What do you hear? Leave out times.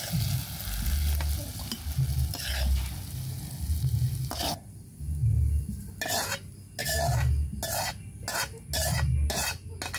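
Metal spatula stirring and scraping crumbled tofu in a hot wok, the oil sizzling underneath.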